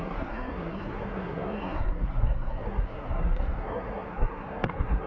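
Steady apron noise of aircraft engines and the pushback tug moving an Airbus A380, with low gusts of wind rumbling on the microphone from about one and a half seconds in and a single sharp click near the end.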